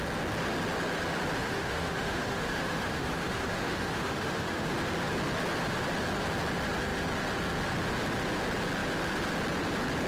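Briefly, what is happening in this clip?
Powered parachute's engine and pusher propeller running steadily in flight, very loud.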